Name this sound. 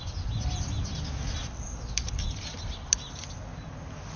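wind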